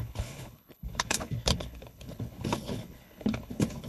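Handling noise of a phone being moved about inside a truck cab: rustling with scattered light clicks and knocks, broken by a brief dropout to silence about a second in.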